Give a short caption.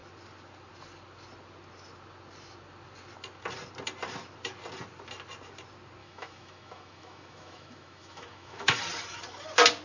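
Small clicks and rubbing of hands working a new hose onto the threaded end of a Kohler pullout kitchen sprayer head while it is hand-tightened.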